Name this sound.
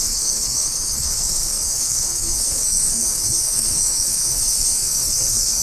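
insects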